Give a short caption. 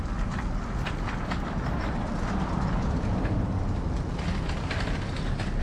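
Wind buffeting and road rattle from a ride on an Apollo Explore electric scooter, heard through a GoPro on its handlebars, with steady low rumble and many small clicks and knocks from the pavement.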